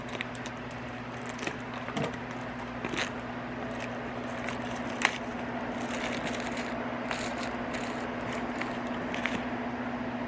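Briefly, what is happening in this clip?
The packaging of a diamond painting kit being handled and opened: scattered light clicks and rustles, with a steady low hum in the background.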